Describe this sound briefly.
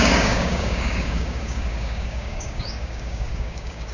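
Cars passing on a road.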